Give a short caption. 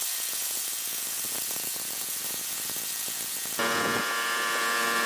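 Cordless and pneumatic impact wrenches working on the front suspension bolts of a Nissan Tiida. There are several bursts of hammering and motor whine, with sharp metallic clicks and clanks of hand tools between them.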